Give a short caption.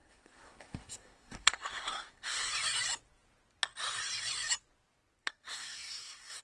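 A hand file stroked across a steel axe bit.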